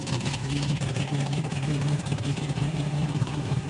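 Drag racing car's engine idling loudly and steadily as the car rolls up to the starting line.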